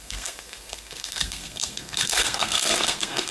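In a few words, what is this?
foil wrapper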